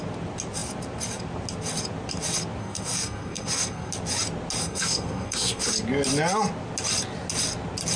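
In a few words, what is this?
metal file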